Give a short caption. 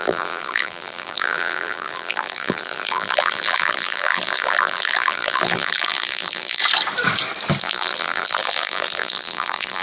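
Water splashing and dripping in irregular bursts, as something is washed with water during cooking.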